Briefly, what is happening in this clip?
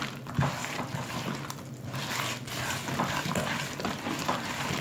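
A hand squeezing and kneading soft butter-and-sugar sablé dough in a plastic bowl while working in a freshly added egg.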